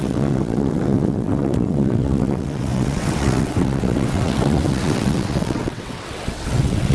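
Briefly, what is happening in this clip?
Small waves breaking and washing up onto a sandy beach, with wind buffeting the microphone in gusts.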